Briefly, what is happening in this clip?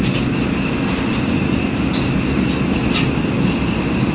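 Glassware and bar tools clinking and knocking now and then as a bartender works, over a steady low hum with a faint high whine.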